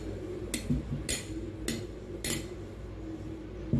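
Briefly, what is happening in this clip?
Wooden dal-masher stick knocking and clinking against a stainless steel bowl as rice flour and jaggery syrup are stirred into dough.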